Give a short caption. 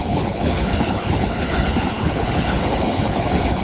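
Keisei Skyliner AE-series electric express train running by on its track.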